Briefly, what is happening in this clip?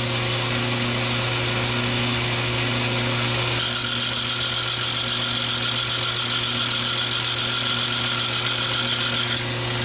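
Atlas 618 bench lathe running steadily.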